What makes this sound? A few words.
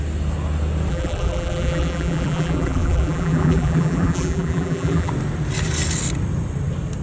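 rumble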